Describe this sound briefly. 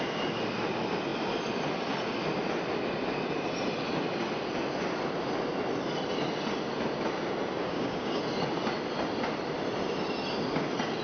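New York City Subway E train of R160 cars running along the track past the platform: a steady, loud rumble of steel wheels on the rails, with faint high wheel squeals now and then.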